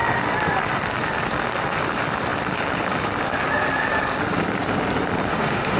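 Sinigang broth with red snapper and vegetables at a rolling boil in a wok over a wood fire: steady, dense bubbling with many small pops.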